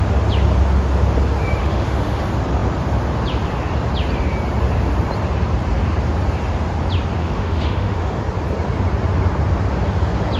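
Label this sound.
bird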